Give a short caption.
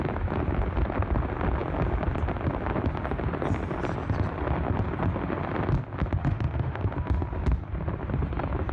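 Large aerial fireworks display: a dense, unbroken barrage of crackling and popping shell bursts over deep booms.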